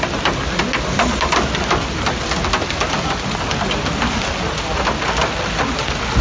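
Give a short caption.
Rain falling, with a steady hiss and many irregular sharp taps of single drops landing.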